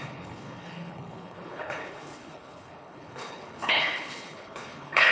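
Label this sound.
footsteps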